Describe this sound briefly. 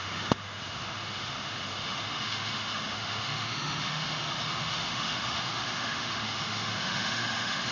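Cat Challenger rubber-tracked tractor's diesel engine running steadily under load while pulling a cultivator through the soil.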